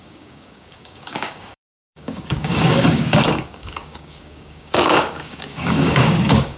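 A wooden drawer sliding on its runners, twice, with sharp knocks as it bumps, and a hard thud between the two slides.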